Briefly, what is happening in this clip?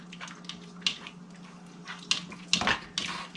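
A spoon stirring chunks of raw muskrat meat through a wet marinade in a bowl: a run of irregular short clicks and wet scrapes over a steady low hum.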